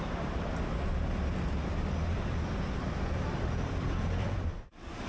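Busy city street traffic: a steady low rumble of passing cars and buses, which cuts out abruptly for an instant about four and a half seconds in.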